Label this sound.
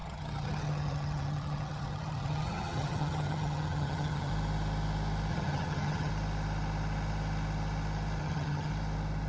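tractor engine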